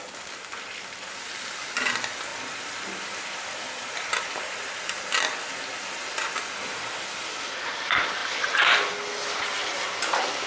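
Chopped onion dropping into hot oil in an iron kadhai and frying with a faint steady sizzle, while a metal spatula scrapes and knocks against the plate and the pan in a few sharp clicks, the loudest two close together near the end as the onions are stirred.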